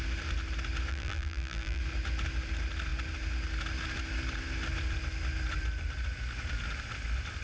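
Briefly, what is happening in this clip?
BMW R1150GS boxer-twin engine running on the move, with heavy wind rumble on the microphone. The engine note shifts up and down several times.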